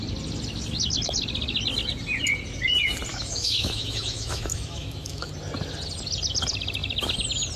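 Birds singing outdoors: a rapid high trill lasting about a second, heard twice, with scattered short chirps in between, over a faint low steady hum.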